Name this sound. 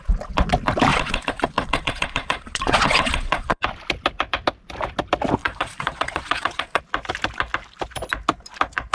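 knocking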